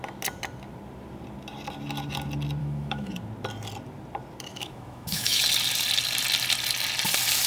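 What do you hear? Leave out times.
Light clicks and taps while a sauce is mixed in a ceramic bowl with a wooden spoon.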